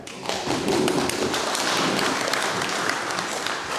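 Audience applauding: dense clapping that swells quickly, holds, and tapers off near the end.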